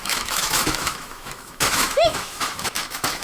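Paper packing material rustling and crinkling as it is handled and pulled out of a cardboard shipping box, with one sharp click a little under one and a half seconds in.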